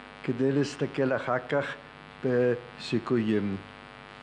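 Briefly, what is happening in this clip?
A man speaking into a microphone in short phrases with brief pauses, over a steady electrical hum.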